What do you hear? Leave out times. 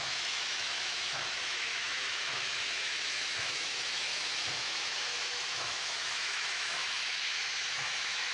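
Nickel Plate Road No. 765, a 2-8-4 Berkshire steam locomotive, hissing loud and steady as it works slowly uphill at a crawl, close to stalling under its load.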